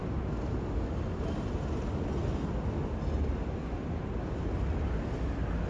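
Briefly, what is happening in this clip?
Hong Kong double-decker tram rolling past on its street rails, over a steady street din.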